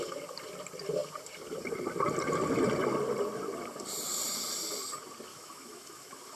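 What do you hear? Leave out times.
A scuba diver breathing through a regulator underwater over several slow breaths.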